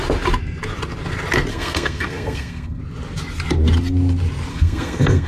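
Cardboard box being opened by hand: the lid is lifted and slid off with papery scraping and a few light knocks and taps of cardboard.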